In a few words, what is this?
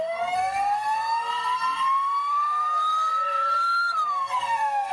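siren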